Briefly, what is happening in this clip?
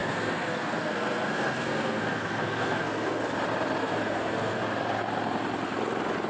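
Yulong TR-A80130 wood chipper running: a steady, loud mechanical drone with a constant low hum.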